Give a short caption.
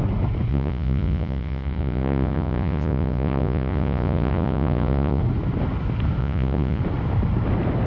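Steady wind buffeting the action camera's microphone while riding a mountain bike downhill at close to 40 km/h on a paved road.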